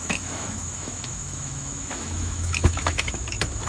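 Footsteps and scattered clicks and knocks of handling as an infant car-seat carrier is carried across a concrete patio to a door, with a low rumble starting about halfway. A steady high-pitched tone sounds throughout.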